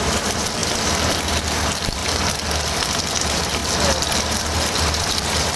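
Kurkure extruder machine running: a steady mechanical noise with a constant low hum and a hiss.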